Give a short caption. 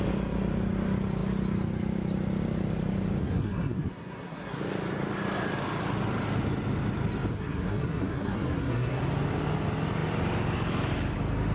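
Steady running noise of a vehicle in motion with a low engine hum.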